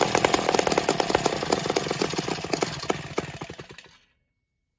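Twin West Bend 580 five-port two-stroke kart engines running together with a fast, buzzing exhaust beat. The firing slows and fades, and both engines die out about four seconds in.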